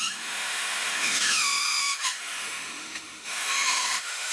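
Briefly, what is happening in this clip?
Handheld electric router with a three-flute flush-trim bit cutting a glued-on birdseye maple top flush with the guitar body. The motor's whine wavers and drops in pitch as the bit bites into the wood, with several brief lulls between passes.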